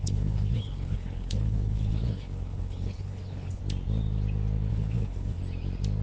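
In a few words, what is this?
hummingbird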